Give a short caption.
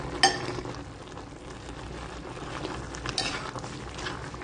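Chicken and spinach soup boiling in a glass pot with a steady bubbling.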